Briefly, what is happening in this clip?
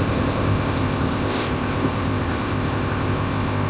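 Steady engine and road noise of a motor vehicle heard from inside it.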